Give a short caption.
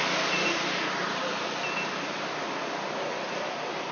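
A vehicle passing by.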